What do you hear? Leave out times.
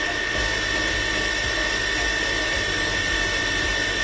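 Electric kitchen mixer switched on and running.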